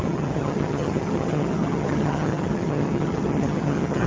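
Steady, faint rushing background noise, with no distinct events: the room tone of a quiet hall picked up by an open desk microphone.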